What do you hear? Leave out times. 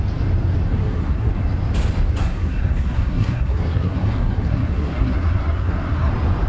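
Double-stack intermodal container train rolling steadily past: a continuous low rumble and rattle of wheels on rail and cars.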